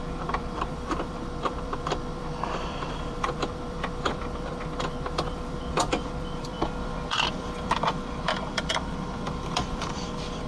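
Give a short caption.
Scattered light clicks and rattles of a hand screwdriver working out the screws that hold a factory car radio in the dash.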